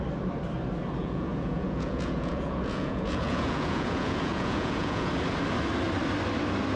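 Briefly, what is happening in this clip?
Superbike racing motorcycles' engines running at high revs together, a loud, dense engine noise.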